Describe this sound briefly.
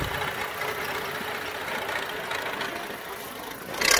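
Belarus tractor's diesel engine running as it pulls a loaded cassava trailer through mud, getting quieter as it moves away.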